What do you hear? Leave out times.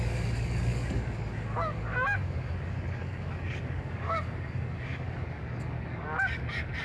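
Canada geese honking.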